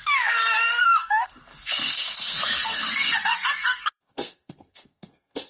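A long cry falling in pitch, followed by a person laughing hard. About three and a half seconds in, a string of short, separate taps or clicks follows.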